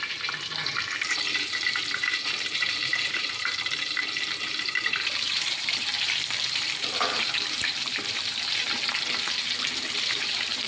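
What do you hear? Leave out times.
Chicken drumsticks deep-frying in hot oil in an aluminium wok: a steady sizzling crackle.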